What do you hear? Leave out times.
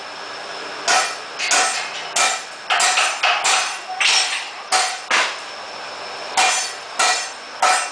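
Hammer striking iron in a metalworking shop.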